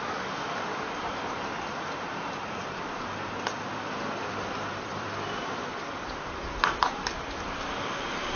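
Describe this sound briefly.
Steady street background noise with a few sharp clicks and taps.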